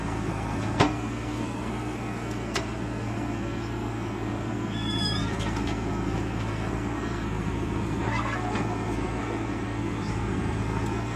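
Diesel engine of a JCB 3DX backhoe loader running steadily while it digs soil with its backhoe. There is one sharp knock about a second in.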